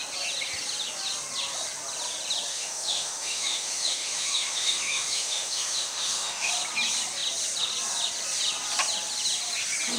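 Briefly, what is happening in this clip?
Outdoor ambience filled with a constant, dense high-pitched chirping.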